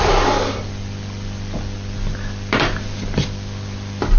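Hands handling a smartphone and its packaging on a wooden desk: a brief rustle at the start, then a few sharp knocks as the phone and box pieces are set down on the wood, the loudest near the end. A steady low hum runs underneath.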